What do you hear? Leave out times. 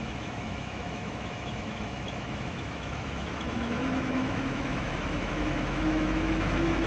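A 1996 Mitsubishi 120 PS medium bus's diesel engine, heard from inside the cabin, pulling away.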